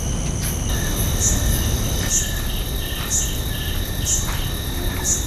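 Crickets and other night insects calling: several steady high trills, with one chirp repeating about once a second. The sound cuts off suddenly near the end.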